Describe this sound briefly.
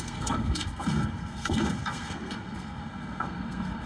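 Low wind rumble buffeting the microphone, with scattered knocks and clatter on an aluminum jon boat.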